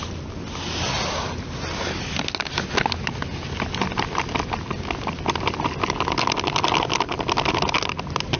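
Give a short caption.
Opened foil-lined freeze-dried meal pouch crinkling and rustling in the hands.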